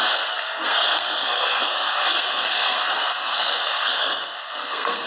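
Chopped elephant foot yam leaves sizzling in a metal wok as they are stirred and tossed with a metal spoon, the hiss swelling with each stroke. There is one sharp clink of the spoon on the pan about four and a half seconds in.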